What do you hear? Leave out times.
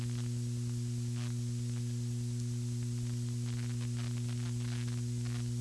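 Steady electrical hum, a low buzz that does not change, with faint muffled voices now and then.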